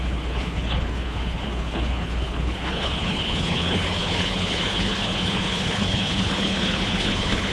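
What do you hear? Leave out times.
Class 42 Warship diesel-hydraulic D821's twin Maybach engines working hard as it hauls the train.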